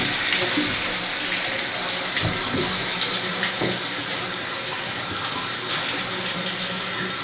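Bathtub faucet running: a steady rush of water pouring from the spout into the tub, with a few faint knocks and splashes.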